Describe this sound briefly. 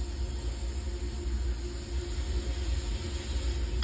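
Steam locomotive running, heard from inside the cab: a heavy, steady rumble.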